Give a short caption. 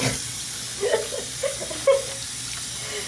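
Bathroom sink faucet running steadily, the water splashing over a puppy and hands into the basin.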